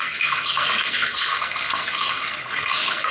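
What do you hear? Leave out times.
Water running and splashing in a stainless steel sink, a steady crackling patter of small splashes.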